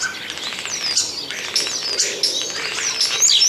Soundscapes > Nature
Forest atmosphere 011(localization Poland)
birdsong, natural, soundscape, forest, rural, wild, atmosphere, outdoor, Poland, peaceful, nature, environmental, calm, birds, field-recording, ambience, ambient, background, European-forest